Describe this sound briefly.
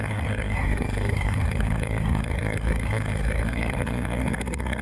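Model airplane's motor and propeller running steadily, heard from a camera riding on the plane.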